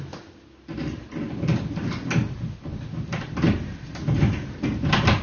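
Rustling, shuffling and a series of sharp knocks and clicks close to the microphone as a person moves about right next to it, starting about half a second in.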